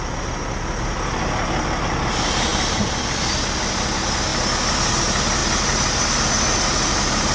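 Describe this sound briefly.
Fire engine's engine running steadily, heard close by as a low hum under a wash of noise.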